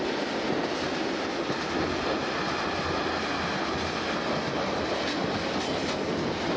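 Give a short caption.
Freight train passing close by at speed: tank wagons and open wagons roll past with a steady, loud rumble and rattle of wheels on the rails.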